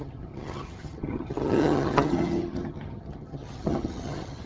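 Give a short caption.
Hands handling cardboard and plastic packaging while unboxing a laptop: irregular scraping and rustling with scattered sharp clicks and knocks.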